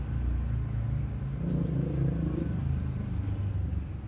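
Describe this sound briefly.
Wet city street in rain.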